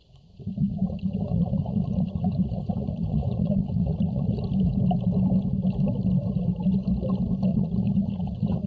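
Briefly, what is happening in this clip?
Underwater.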